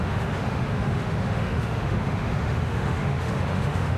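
Steady low rumble of city street and traffic noise.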